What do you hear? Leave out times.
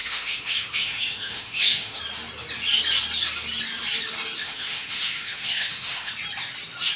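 A small flock of budgerigars chattering and warbling. It starts as scattered chirps.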